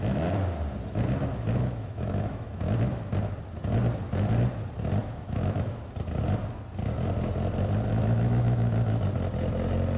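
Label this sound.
car engine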